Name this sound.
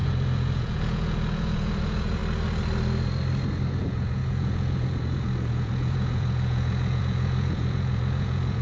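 pickup truck engine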